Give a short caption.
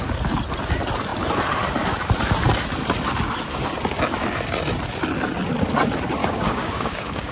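Dog sled running along a packed snow trail: the runners on the snow and the sled rattling.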